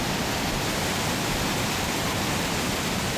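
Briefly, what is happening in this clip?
Steady, even background hiss with nothing standing out from it.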